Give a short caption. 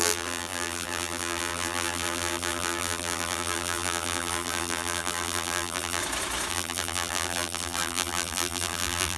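Doosan Daewoo DE08 Tis inline-six turbo diesel on a test stand starting.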